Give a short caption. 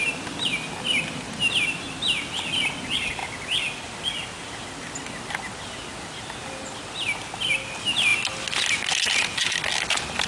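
SRC all-metal airsoft M4 electric gun, powered straight from a motor-scooter battery with its fuse removed, firing BBs on full auto. Scattered single shots come first.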